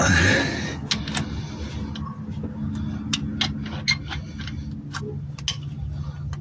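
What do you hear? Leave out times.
Scattered sharp metallic clicks and clinks as the timing-chain guide rail bolts are spun in by hand with a socket and extension.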